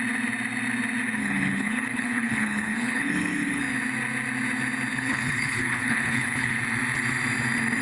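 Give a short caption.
Quadcopter's electric motors and propellers whining steadily. The pitch steps up and down as the throttle changes.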